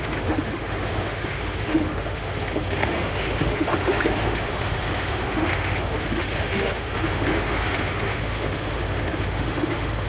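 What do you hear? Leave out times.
Water splashing and lapping with an irregular fine crackle over a steady low rumble.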